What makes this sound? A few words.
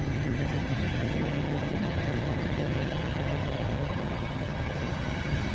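train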